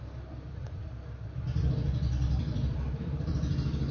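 Low engine rumble of a passing motor vehicle, growing louder about halfway through.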